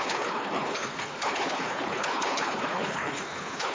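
M2 Browning .50-calibre heavy machine gun firing live rounds in several short bursts of rapid shots.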